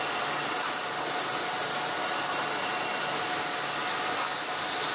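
Bandsaw sawmill machinery running steadily, a constant hiss with a few steady tones through it and no cutting heard. There is a sharp click about a second in and a softer one later.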